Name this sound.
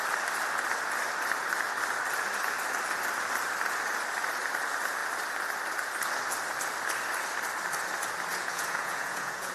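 applause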